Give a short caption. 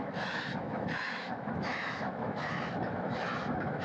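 Steam locomotive working hard with a train.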